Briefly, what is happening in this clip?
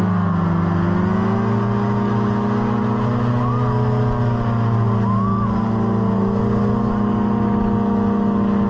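Small propeller aircraft's piston engine revving up quickly to high power.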